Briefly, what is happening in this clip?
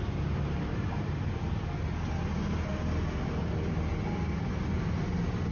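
Motor vehicle traffic noise.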